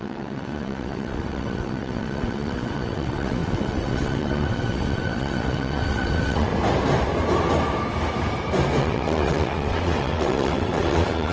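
Subway train pulling out of an underground station: a steady hum while it stands, then, about six and a half seconds in, the rising whine of its traction motors and rail clatter as it accelerates away.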